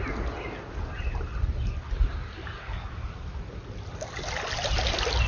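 Small sea waves lapping faintly on a pebble shore, swelling a little for a second or so about four seconds in.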